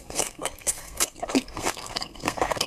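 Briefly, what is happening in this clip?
Close-miked crunching and chewing of crisp fried sago papad: repeated sharp, irregular crunches as pieces are bitten off and chewed.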